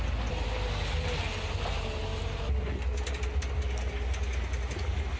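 Steady low rumble of a car driving, heard from inside the cabin, with a faint wavering hum above it.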